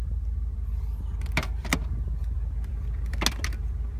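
Sharp clicks and knocks from the BMW M6 Gran Coupe's rear seat-release levers and seatbacks as the rear seats are folded down from the trunk, a pair about one and a half seconds in and more around three and a half seconds in, over a steady low rumble.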